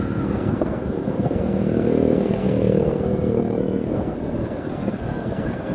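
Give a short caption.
Engine and road noise of a moving vehicle, heard from on board, with wind on the microphone. A thin whine climbs slowly in pitch.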